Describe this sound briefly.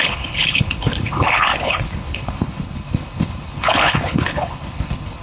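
Shallow water sloshing and splashing around a person wading through it.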